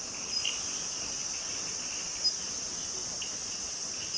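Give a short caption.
A steady, high-pitched chorus of trilling insects such as crickets.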